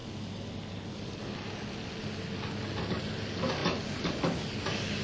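Tomato concassé and chopped shallots sizzling steadily in butter in a small frying pan, with a few short scrapes and knocks against the pan between three and a half and four and a half seconds in, as the pan is handled.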